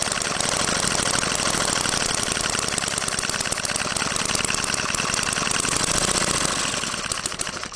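Small Hoglet model V-twin engine running fast and evenly, a rapid train of firing beats. Near the end the beats thin out and fade as the engine winds down.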